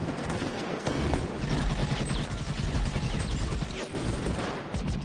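Shootout gunfire from several guns: rapid shots overlapping into a continuous volley.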